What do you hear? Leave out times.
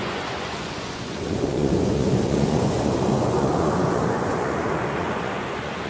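Mediterranean surf breaking on a pebble beach.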